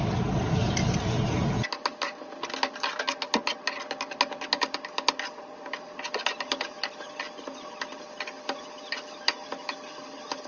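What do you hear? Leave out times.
Wooden spatula stirring scrambled eggs in a nonstick frying pan on low heat: quiet, quick light clicks and scrapes.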